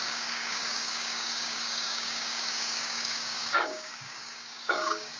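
Minced mutton in masala sizzling steadily on a hot tawa, with a little water added. About four seconds in the sizzle drops away, and a metal spatula clinks and scrapes on the tawa a few times.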